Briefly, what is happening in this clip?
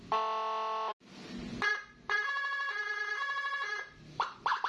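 60-watt custom Whelen HHS-style police-escort siren sounding through a horn speaker, switched through several of its tones in turn: a rising and falling wail, fast yelps, steady warbling tones and a horn-like blast, with short breaks between.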